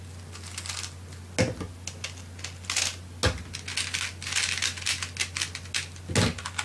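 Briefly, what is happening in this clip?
Plastic 3x3 speed cube being turned fast in a speedsolve: quick runs of clicking and clacking as the layers snap round.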